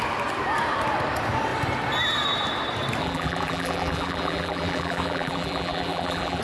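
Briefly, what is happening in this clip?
Busy volleyball tournament hall: a steady din of many voices and volleyballs being hit and bounced on the surrounding courts.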